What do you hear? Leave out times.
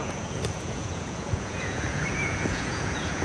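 Water sprinkling from a plastic watering can's rose onto leafy vegetables.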